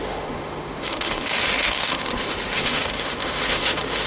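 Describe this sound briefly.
Hands handling loose metal parts and tools of an antique sewing machine on a wooden base: irregular clicks and knocks.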